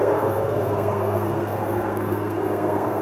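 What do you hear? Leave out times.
Distant helicopter giving a steady low drone, with insects chirping in a fast, even rhythm over it.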